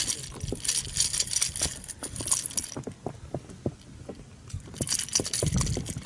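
Rapid metallic clicking and jingling of a lure's treble hooks and leader hardware as they are worked free from a caught pike's mouth by hand. It comes in two spells with a lull of about two seconds between them.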